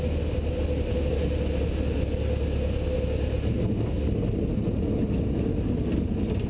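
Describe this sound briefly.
Single piston engine of a light aircraft heard from inside the cockpit, running at low power during the landing roll on a grass runway.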